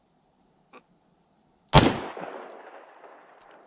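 A single shot from an AR-15 rifle in 5.56 mm, a sharp crack about two seconds in with an echoing tail that dies away over the next two seconds. A faint click comes about a second before the shot.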